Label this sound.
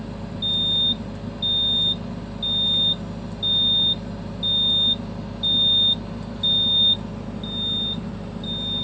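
warning buzzer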